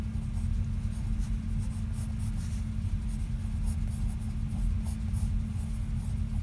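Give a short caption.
Pencil scratching on sketchbook paper in short strokes, on and off, as lines are sketched. A steady low hum runs underneath.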